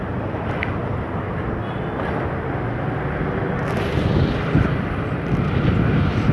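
Motorcycle riding along a city street: a steady mix of engine, road and wind noise on the microphone, growing a little louder about three and a half seconds in.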